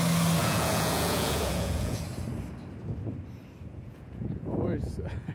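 A road vehicle passing close by: its tyre and engine noise swells at the start and fades out by about two and a half seconds in.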